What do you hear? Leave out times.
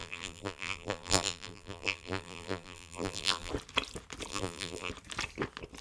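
Close-miked chewing and biting of nak-gop-sae (octopus, beef tripe and shrimp in spicy sauce): a dense run of irregular wet clicks and crunches, a few sharper ones standing out.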